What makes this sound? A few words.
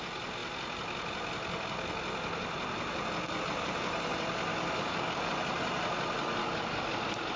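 truck engine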